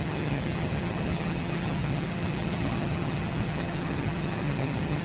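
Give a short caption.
Steady low rumble of city street noise, with a faint steady high whine running through it.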